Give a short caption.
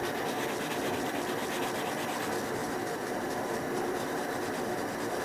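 Pencil rubbing and scratching across paper as a drawing is shaded in, under a loud steady hiss with a faint hum.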